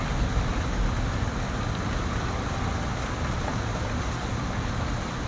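Steady rain falling on leaves, an even hiss of drops, with a low rumble underneath.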